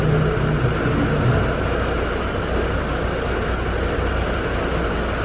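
Steady hiss of rain falling on the barn roof, heard from inside the barn, with a low hum underneath.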